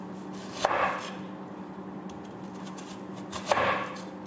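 Large kitchen knife slicing through a whole onion on a cutting board, cutting it into rings: two cuts, one about half a second in and one near the end.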